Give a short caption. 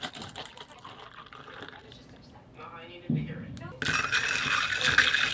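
Hot coffee poured over ice in a small glass pitcher.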